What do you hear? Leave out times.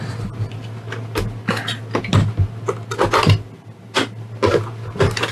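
Irregular clicks and knocks of a FrSky Taranis X9D Plus transmitter's plastic case being handled, turned over and set down on a cutting mat, a dozen or so sharp taps spread through the stretch.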